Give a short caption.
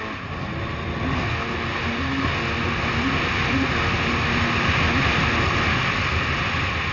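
Kawasaki SX-R 800 stand-up jet ski's two-stroke twin, breathing through a TBM dry-pipe exhaust, running hard and repeatedly revving up and easing off, with the rush of water spray and wind over it.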